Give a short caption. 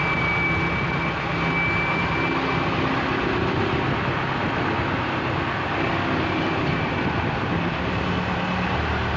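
Backhoe loader's diesel engine running steadily as the machine drives through mud.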